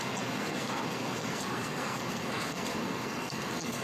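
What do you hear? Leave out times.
A flock of American white ibises foraging close by: scattered soft ticks and rustles of bills and feet in grass and dry leaves over a steady background hiss.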